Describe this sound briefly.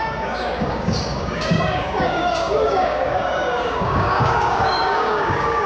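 Basketball being dribbled on a hardwood gym floor during live play, with scattered thuds, alongside players and spectators calling out, echoing in the gym.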